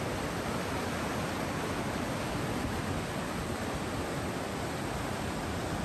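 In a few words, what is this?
waterfall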